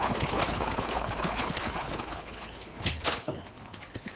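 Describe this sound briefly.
A horse-drawn wagon pulling up: hooves clopping and the wooden wheels rolling on the ground.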